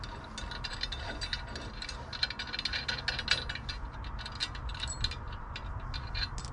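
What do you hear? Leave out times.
Metal clicks and clinks from a steel caster leg of a welding table being handled and set for height against the perforated steel table top, with a bolt drawn out of the leg's height-adjustment holes.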